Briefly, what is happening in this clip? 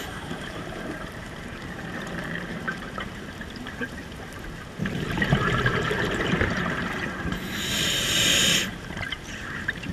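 Scuba diver breathing through a regulator, heard underwater: several breaths, each a short high hiss of inhalation and a louder burst of bubbling exhalation, over a steady underwater background noise.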